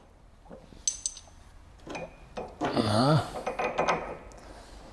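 Small steel mounting plates and a bolt clinking and clicking against a tow-hitch ball head as they are fitted by hand, one click ringing sharply about a second in. A short voice sound, falling in pitch, comes about three seconds in.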